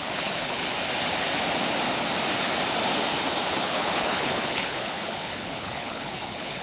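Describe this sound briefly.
Rough surf breaking on a sandy beach.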